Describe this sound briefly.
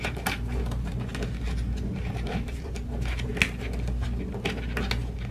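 Small neodymium magnet balls clicking and snapping against each other as they are fitted by hand. The clicks are sharp and irregular.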